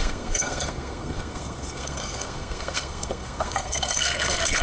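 Water pouring from a jerry can into a stainless steel camping cup, starting about three and a half seconds in and growing louder. A few light clicks come near the start.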